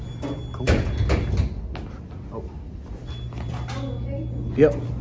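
Sliding doors of an Otis hydraulic elevator at the ground floor, with a sharp knock about a second in and a steady low hum that starts a little past halfway.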